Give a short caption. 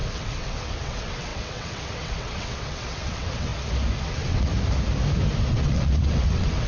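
Steady moderate rain falling.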